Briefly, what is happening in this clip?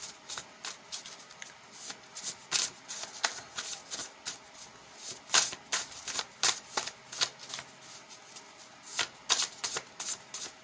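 A deck of reading cards being shuffled by hand.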